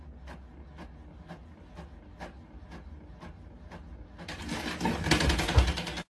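Epson inkjet printer running a print job: a regular series of mechanical clicks about two a second, then a much louder stretch of dense rattling from about four and a half seconds in that cuts off suddenly near the end.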